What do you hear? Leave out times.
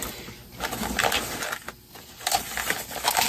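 Rummaging through plastic parts boxes: faint rustling of plastic bags and parts.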